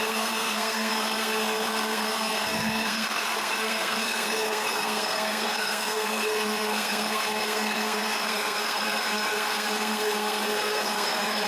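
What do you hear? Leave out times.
Hand-held electric disc sander switched on and running steadily while wet-sanding a cured epoxy resin and walnut surface with fine-grit abrasive discs.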